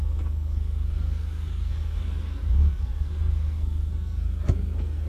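Low, steady rumble inside a Volkswagen Saveiro's cab as it drives, with a faint click about four and a half seconds in.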